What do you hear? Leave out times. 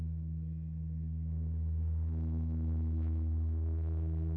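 Propeller airliner's engines and propellers heard in the cockpit on approach: a loud, steady low drone whose higher overtones swell and fade several times.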